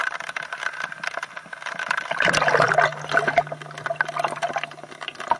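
River water sloshing and wet gravel rattling on a wire-mesh sifting screen as it is shaken, a dense patter of small clicks that grows louder about halfway through. A steady low hum joins at the same point.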